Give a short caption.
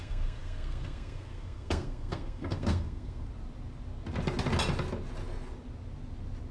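Scattered knocks and clatter of cookware at a gas stove.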